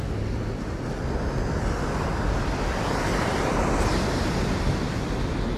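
Sea surf washing on the shore, with wind buffeting the microphone as a low rumble; the wash swells up about halfway through and eases off again.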